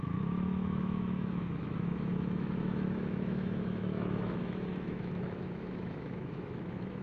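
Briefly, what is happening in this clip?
Motorcycle engine running while riding in traffic, with road and wind noise.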